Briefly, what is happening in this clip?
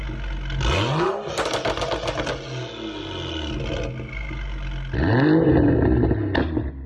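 Tuned BMW F30 335i's turbocharged straight-six revved again and again with sharp throttle blips, the exhaust crackling and popping on the overrun between revs: the pops-and-bangs behaviour of an MHD/JB4 tune.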